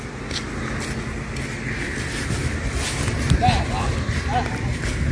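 Heavy cargo truck's diesel engine running with a low rumble as the truck drives slowly past.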